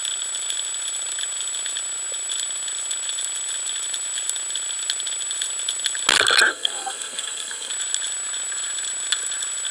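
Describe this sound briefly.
Steady underwater hiss with faint scattered clicks, heard through an action camera's housing.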